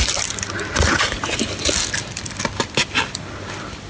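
Paper-backed diamond-painting canvas and its clear plastic cover film crinkling and rustling as it is unrolled and handled, in short irregular crackles that stop shortly before the end.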